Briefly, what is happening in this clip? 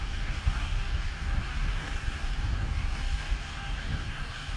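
Motorboat under way at speed.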